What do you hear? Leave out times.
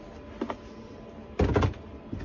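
Cardboard box and black plastic AutoPot tray and pot parts being handled: scattered clicks, knocks, scrapes and rustles of plastic against cardboard.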